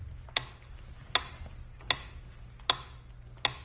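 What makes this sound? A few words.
ticking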